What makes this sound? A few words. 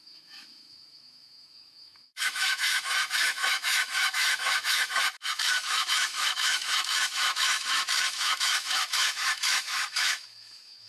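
hand saw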